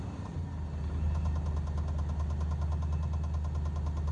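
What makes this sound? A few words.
car engine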